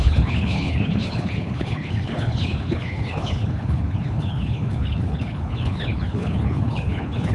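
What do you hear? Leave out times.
Many small birds chirping and calling.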